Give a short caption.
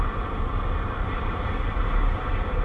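CB radio receiver on the 27 MHz AM band giving out continuous hiss and static, with garbled, distant voices breaking through it, over the low road rumble of the car.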